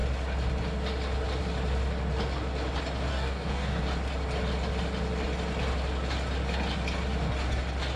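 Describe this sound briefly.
Case tractor engine running steadily, heard inside its cab.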